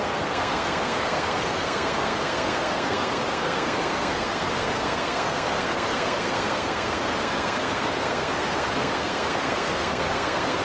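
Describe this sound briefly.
Steady rushing of a fast, shallow river running over rocks and riffles.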